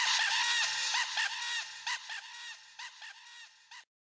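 The closing tail of a Brazilian funk track: a short, high-pitched vocal snippet repeats again and again as an echo, fading away, while a low bass note holds and then stops about halfway through.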